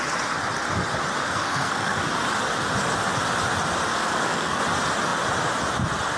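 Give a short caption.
Seawater from a tsunami surge rushing and churning around the concrete pilings of a waterfront building.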